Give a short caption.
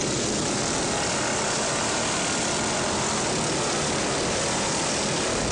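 A pack of racing lawn mowers' small engines running hard together: a dense, steady, overlapping buzz of many engines.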